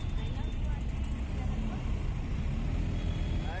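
Riding in a moving vehicle through city traffic: a steady low rumble of engine and road noise, with a faint thin high tone twice.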